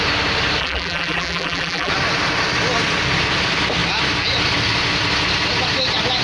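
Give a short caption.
Steady outdoor background noise with a few brief clicks scattered through it, and faint voices.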